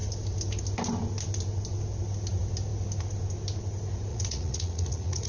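Cumin seeds crackling and popping in hot oil in a steel frying pan: many small, irregular pops, over a steady low hum.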